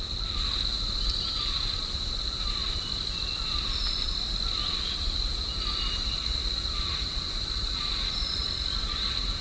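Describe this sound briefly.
Forest ambience: a steady, high-pitched insect drone.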